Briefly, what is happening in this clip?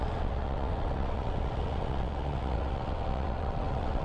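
Suzuki Bandit motorcycle's inline-four engine idling steadily at constant revs.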